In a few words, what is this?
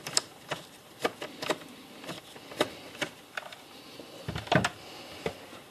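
screwdriver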